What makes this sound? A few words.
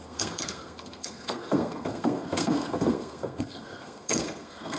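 metal handling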